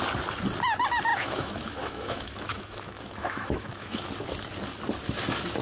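A dog toy's squeaker squeezed in a quick run of about five squeaks about a second in, over plastic packaging and fabric rustling and crinkling, with one sharp knock a little after halfway.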